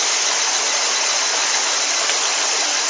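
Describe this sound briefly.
A small stream babbles steadily, with cicadas singing over it in a steady high chorus. A pulsing cicada call fades in and out a few times.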